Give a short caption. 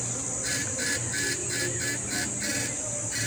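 Steady high-pitched insect drone from the riverside vegetation.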